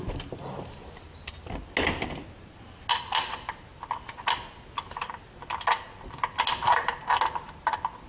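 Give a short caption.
Ratchet wrench with a 21 mm socket clicking in short quick runs while a tight oil drain plug is worked loose.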